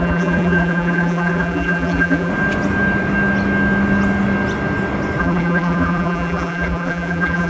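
Adelaide 3000 class diesel railcar approaching, a steady engine drone with a constant low hum and a high whine.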